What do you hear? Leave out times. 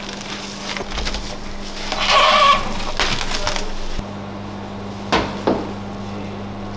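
Plastic cling film pulled from a tray-wrapping machine's roll and stretched over a tray of meat, crinkling.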